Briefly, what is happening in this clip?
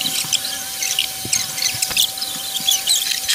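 Small scissors snipping and picking at a textured special-effects makeup layer on the skin: faint, irregular crackling clicks over a faint steady hum.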